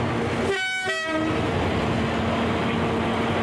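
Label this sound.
diesel locomotive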